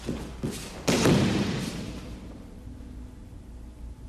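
A person thrown with a kotegaeshi wrist throw lands on the tatami mat with a heavy thud about a second in, after two quicker footfalls.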